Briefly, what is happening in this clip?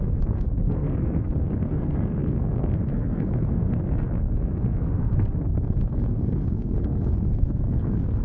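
Wind buffeting the camcorder's microphone: a loud, steady low rumble with scattered crackles.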